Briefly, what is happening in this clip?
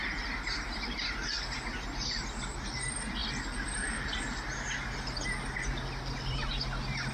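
A flock of gulls calling, with many short calls scattered throughout over a faint, steady low background rumble.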